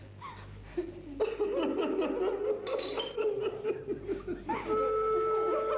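Sobbing and wailing in grief, starting about a second in; a flute comes in with long held notes near the end.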